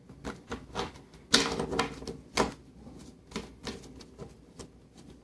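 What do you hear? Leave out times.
Laser-cut wooden hinge worked back and forth by hand: irregular clicks and clacks of its wooden geared plates and bolts knocking together, in bunches with short pauses.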